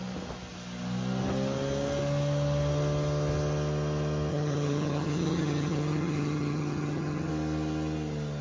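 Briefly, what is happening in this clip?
Evinrude 25 E-Tec two-stroke direct-injection outboard motor under way.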